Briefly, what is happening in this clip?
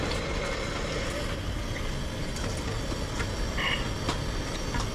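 Kitchen tap running steadily into a metal basin in the sink as fish is rinsed by hand, with a few light clicks and knocks.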